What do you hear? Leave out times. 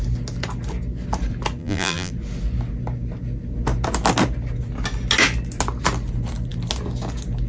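Scissors snipping and scraping at the plastic shrink wrap on a small cardboard box, with crinkling and tearing of the wrap as it is pulled off by hand.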